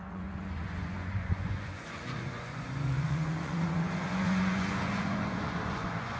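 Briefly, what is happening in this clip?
Mitsubishi Airtrek Turbo's engine being driven hard through a coned course, heard from trackside.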